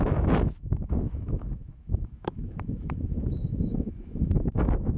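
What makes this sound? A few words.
wind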